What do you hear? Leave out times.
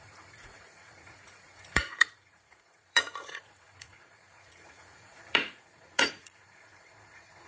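A metal spoon clinking and tapping against a ceramic plate, about a dozen sharp clinks spread irregularly, some in quick pairs.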